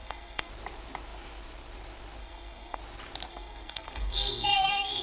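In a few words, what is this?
computer mouse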